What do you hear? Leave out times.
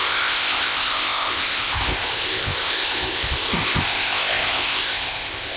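Pressure washer running, its high-pressure water jet hissing steadily against concrete retaining-wall blocks over a steady low drone from the machine. The hiss wavers slowly in tone as the spray sweeps across the wall.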